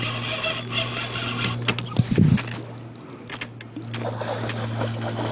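Rustling and handling knocks as a handheld phone is carried through tall bankside grass, then a hooked salmon splashing at the water's surface near the end.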